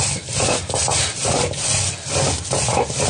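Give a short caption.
Soaked turmeric root being crushed and ground on an ammi, a flat stone grinding slab, with its stone roller.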